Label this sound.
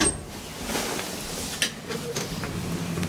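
elevator door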